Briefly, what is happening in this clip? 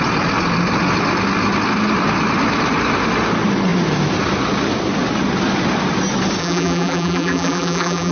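Howo three-axle dump truck's diesel engine running while the truck tips its load of sand.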